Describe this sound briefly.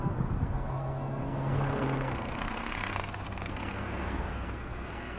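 A vehicle engine running with a steady low hum, over a haze of outdoor noise.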